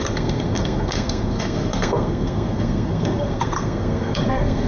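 About a dozen faint, irregular clicks and taps over a quiet background.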